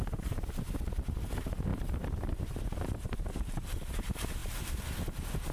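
Wind buffeting the microphone: a loud, uneven low rumble that never lets up.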